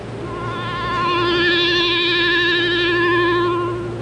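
A single long clarinet note with vibrato, played by a student. It starts soft, swells to loud and fades away again, showing the instrument's range from soft to loud.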